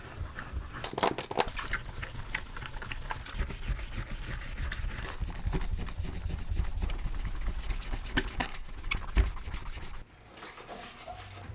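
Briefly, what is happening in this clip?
A sponge in a rubber-gloved hand scrubbing a speckled stone countertop in short, repeated rubbing strokes, working off grime that has been left to soak.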